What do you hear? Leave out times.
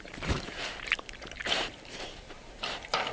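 Twelve-week-old pigs eating from a feed bowl close by, with dense, irregular crunching and chewing.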